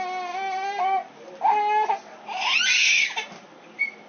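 Infant crying in a whiny, drawn-out way: a long wail, a shorter one, then a loud high squeal about two and a half seconds in. The adult with her takes the cries for fake crying.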